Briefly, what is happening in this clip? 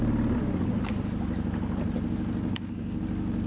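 Small fishing boat's engine running steadily under way.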